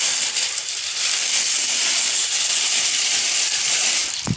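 Thin plastic bag crinkling and rustling as soy is shaken out of it into a tub of feed, with a soft hiss of pouring grain. A single thump about four and a half seconds in.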